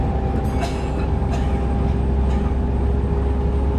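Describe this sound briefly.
Bus drivetrain heard from inside the saloon: the ZF automatic gearbox and driveline whine rising in pitch as the bus accelerates, holding steady while it cruises.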